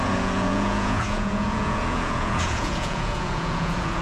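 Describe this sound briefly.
Ford Focus Mk2 race car's engine running hard at speed, its pitch climbing through each gear and dropping back at every shift, several times over.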